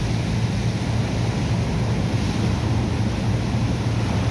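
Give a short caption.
Water from a hose jetting into wet sand and churning it to slurry, a steady rush, over the constant low drone of a running pump engine.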